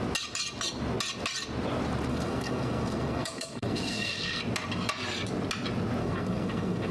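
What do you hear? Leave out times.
Metal tongs tossing and turning pasta in a stainless steel sauté pan, with scattered clinks and scrapes of metal on metal, over a steady kitchen hum.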